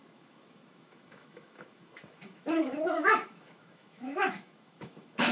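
Yorkshire terrier barking a few times: a pitched, wavering bark about three seconds in, a short rising yip about a second later, and a harsh, noisy bark near the end.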